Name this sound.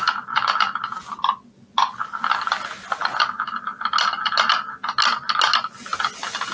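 magnet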